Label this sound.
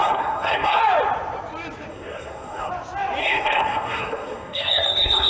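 whistle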